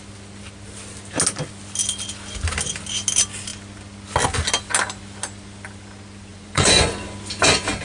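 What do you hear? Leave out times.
Irregular metallic clinks and knocks of parts and tools being handled while a wheel is fitted to a mini bike frame.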